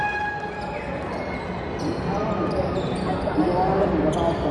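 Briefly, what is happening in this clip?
Basketball game in a gymnasium: a crowd chattering and calling out, with a basketball bouncing on the hardwood court.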